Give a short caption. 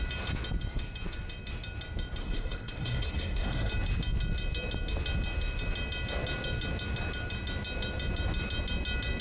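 Freight train of loaded centerbeam lumber flatcars rolling past, wheels clacking and knocking over the rails with a steady rumble. A steady high ringing tone sits over it throughout.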